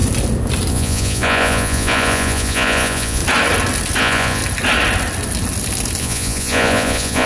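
Garden hose spraying a stream of water onto wet paving tiles: a steady hiss with a regular run of short rushing spatters about every two-thirds of a second, pausing for a couple of seconds midway.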